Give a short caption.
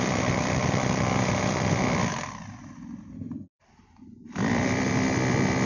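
Bosch GBH 2-26 DRE SDS rotary hammer drilling into a concrete block.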